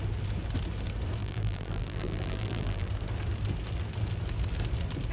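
Inside a car moving along a hail-strewn road: a steady low rumble of the car, with a dense patter of many small ticks over it.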